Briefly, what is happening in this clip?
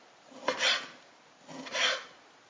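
Chef's knife slicing a stack of cured ham slices into thin strips on a wooden cutting board.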